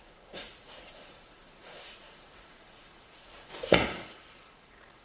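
A cat scuffling on a wooden floor as it bats at and rolls with a pompom on a string, with soft rustles and one sharp thump about four seconds in as it throws itself over onto the floor.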